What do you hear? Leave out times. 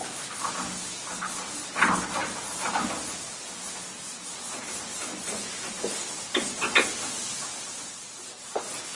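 A sponge wiping a chalkboard clean in quick, irregular back-and-forth strokes.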